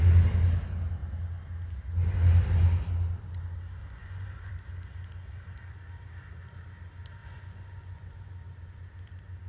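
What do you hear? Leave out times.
VIA Rail passenger cars rolling past close by with a heavy rumble and rhythmic wheel clatter.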